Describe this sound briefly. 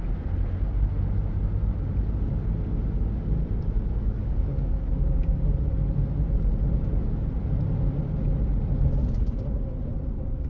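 Steady low rumble of a car's tyres and engine at cruising speed, heard from inside the cabin while driving through a road tunnel.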